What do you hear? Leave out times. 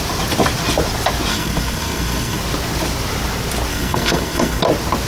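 Light clicks and taps of a metal TV mount bracket being handled and fitted against the back of a flat-screen TV.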